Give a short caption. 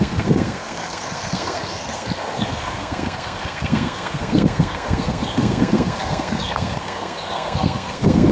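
Kayak under way on open water.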